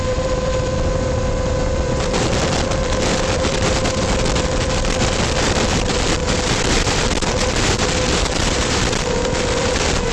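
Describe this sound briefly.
Flywoo Explorer LR FPV quadcopter's motors and propellers whining at a steady pitch in fast forward flight.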